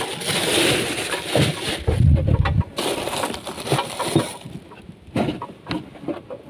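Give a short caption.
A plastic bag rustling and crinkling as it is handled, with scattered clicks and knocks from things moved about on a wooden boat.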